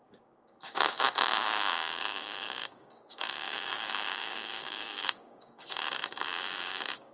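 MIG welder arc crackling and hissing in three short welds of about two seconds each, tack-welding a steel hinge bracket to a car door.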